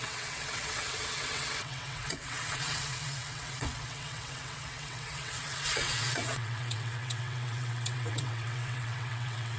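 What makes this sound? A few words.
frying pan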